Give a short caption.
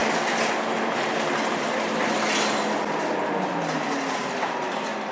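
Inside a Scania K230UB bus under way: the diesel engine and ZF 6HP502C automatic gearbox running, heard as a steady drone with whining tones that shift in pitch, plus occasional clicks and rattles from the cabin.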